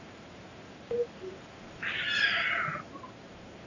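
A single high-pitched cry lasting about a second, about two seconds in, over faint room noise.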